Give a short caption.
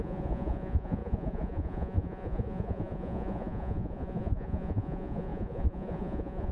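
Skeeter bass boat running at speed across open water: a loud, steady rush of wind over the microphone, with the boat's motor and the water underneath.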